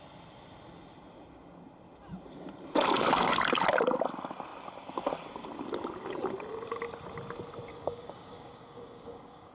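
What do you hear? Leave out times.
Seawater splashing over a camera at the shoreline.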